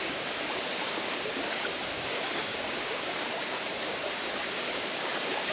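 Steady rush of a shallow creek running over a gravel bed.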